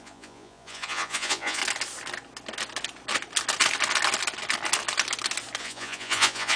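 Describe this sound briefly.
Oven paper (parchment) crinkling and rustling as hands roll a sponge cake up inside it and press it into shape, with a dense crackle of fine clicks.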